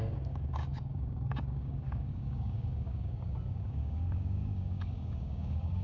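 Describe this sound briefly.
ATV engine revving through deep mud.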